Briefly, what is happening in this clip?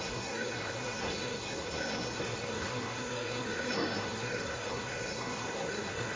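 CNC lathe and gantry auto loader running.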